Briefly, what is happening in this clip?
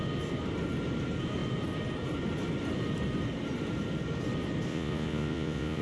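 Steady road, tyre and engine noise heard from inside a car's cabin driving at autobahn speed.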